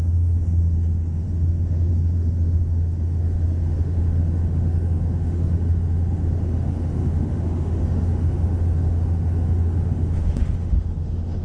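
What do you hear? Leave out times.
Cabin noise of a turboprop airliner landing.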